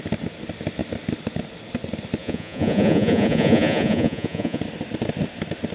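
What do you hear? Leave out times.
Fish Out of Water consumer fountain firework burning.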